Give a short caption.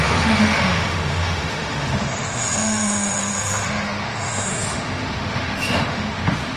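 Mack LR side-loader garbage truck's engine running as the truck drives off along the street.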